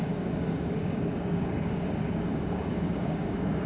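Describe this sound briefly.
Jet airliner engine noise, a loud, steady roar with faint high whining tones above it.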